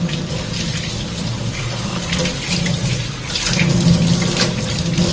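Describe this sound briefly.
Kitchen tap water running onto a small tamagoyaki pan in a stainless steel sink, rinsing off the detergent suds.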